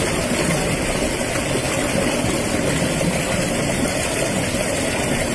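Water rushing steadily through a narrow concrete irrigation ditch and under a small culvert, an even, unbroken noise.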